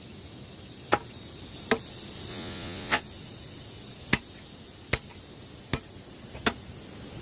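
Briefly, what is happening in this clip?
A hand tool striking wood over and over.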